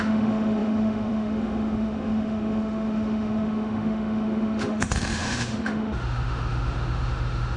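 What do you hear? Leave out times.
MIG welder welding a broken stud onto a steel vent wing window frame right next to the glass. After a few handling clicks.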